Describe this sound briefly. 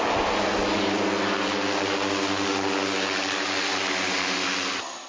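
Small twin-engine turboprop plane running on the ground.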